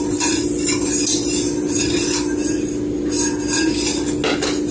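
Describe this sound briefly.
Wire whisk scraping and clinking faintly against a stainless steel saucepan as an egg yolk mixture is stirred, with a few light clicks, over a steady low hum.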